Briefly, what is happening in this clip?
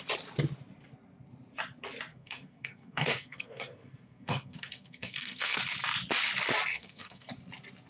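Hockey card pack wrappers being torn open and crinkled by hand, in several short bursts of crackling rustle with quiet gaps between.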